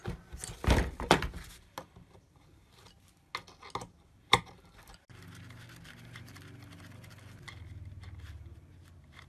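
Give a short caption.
A wrench clicking, knocking and scraping against the metal cap and casing of an old ENDO EWF-9 spring balance as it is worked to turn the cap loose, in irregular sharp clicks and knocks.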